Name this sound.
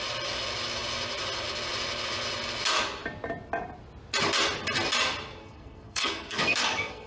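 cylinder head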